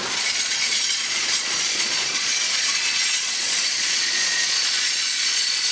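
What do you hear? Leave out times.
Coal hopper cars rolling past, their steel wheels on the rails making a loud, steady, high-pitched grinding hiss with a faint wheel squeal running through it.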